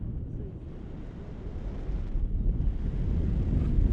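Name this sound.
wind noise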